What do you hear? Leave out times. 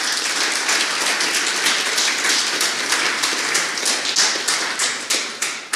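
Audience applause.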